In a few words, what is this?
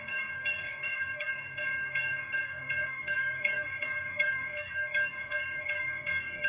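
crossing bell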